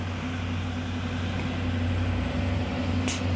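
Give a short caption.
Volvo EC210 BLC excavator's diesel engine and hydraulics working steadily as it digs under a running crusher and screening plant, whose machinery adds a continuous low mechanical hum.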